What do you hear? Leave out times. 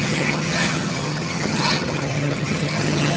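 Motocross dirt bikes racing, several engines revving hard and rising and falling with the throttle.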